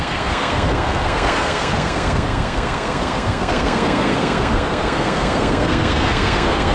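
Fast high-water river rapids rushing and churning around a raft, a steady dense roar heard from a camera on the boat, with wind buffeting the microphone. It grows a little louder about five seconds in as the raft enters rougher whitewater.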